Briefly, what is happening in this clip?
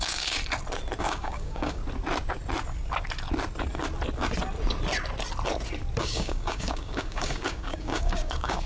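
Close-up eating sounds of a person eating rice by hand: wet chewing, lip smacks and small clicks, with fingers pressing rice on a ceramic plate.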